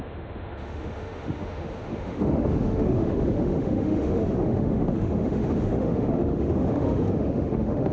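Wind rushing over the microphone while riding a moving motorbike through traffic, a dense, steady noise. It steps up louder about two seconds in and fades out just before the end.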